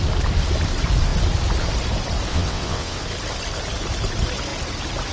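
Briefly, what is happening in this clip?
Steady rushing noise of running water, with faint voices in the background.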